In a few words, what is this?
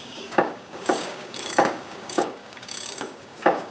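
ratchet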